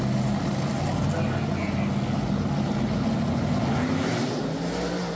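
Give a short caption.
Drag-racing dragster engine running loud.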